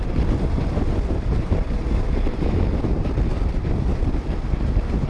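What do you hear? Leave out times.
Wind rushing over the rider's microphone with a motorcycle running at highway speed underneath, a steady rush.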